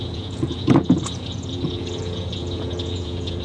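Insects and birds chirping steadily over a steady low hum, with one brief knock about half a second in while the hooked bass is handled in the canoe.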